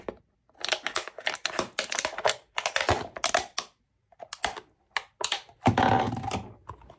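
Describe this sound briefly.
Small scissors cutting through a thin plastic water bottle.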